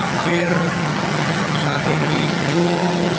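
Voices talking over a steady low hum of an idling car engine, cutting in abruptly at the start.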